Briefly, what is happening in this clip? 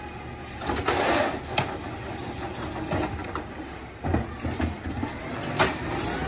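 Pendpac automated side-loader garbage truck working a trash cart: the engine runs and revs while the hydraulic arm lifts and tips the cart into the hopper.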